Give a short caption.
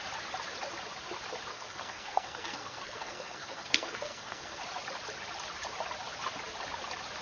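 Shallow rocky stream running over stones, a steady water sound.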